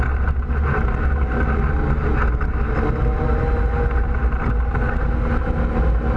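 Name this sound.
ATV engine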